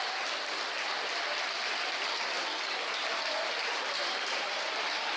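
A crowd applauding, a dense, steady clatter of many hands clapping.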